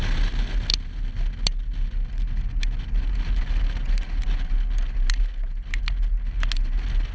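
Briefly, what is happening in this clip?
A 2015 Subaru WRX's turbocharged flat-four exhaust and wind rumble steadily past a rear-mounted camera as the car drives on a wet road.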